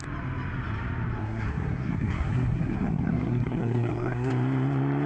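Rally car engine approaching at speed, growing steadily louder as it nears; late on the engine note comes up clear and rises in pitch under hard acceleration as the car passes close.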